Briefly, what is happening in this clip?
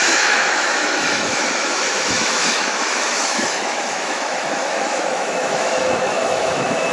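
Jet airliner's engines running.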